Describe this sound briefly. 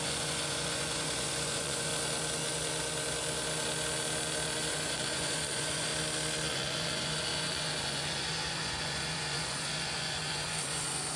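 Small engine of a rescue cutting tool running at high, steady speed as crews cut into a railway coach body.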